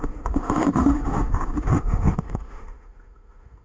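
Busy clicking and scraping as a fishing hand line is hauled in over the side of a small outrigger boat, stopping abruptly about three seconds in.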